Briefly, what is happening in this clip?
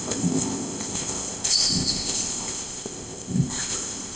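Badminton rally on an indoor court: sharp racket hits on the shuttlecock and short high squeaks of court shoes on the floor.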